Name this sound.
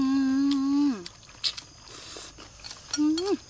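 human voice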